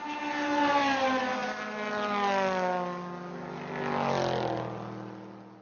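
A sustained droning tone with many overtones, sliding slowly down in pitch and swelling a few times as it fades out.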